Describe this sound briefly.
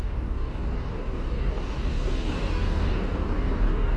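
Road traffic on a busy multi-lane road: a steady low rumble of passing cars and buses.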